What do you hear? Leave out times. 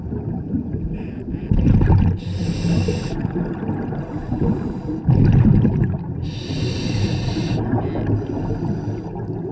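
Scuba diver breathing through a regulator underwater.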